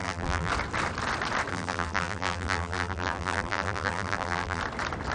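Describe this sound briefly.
A group applauding.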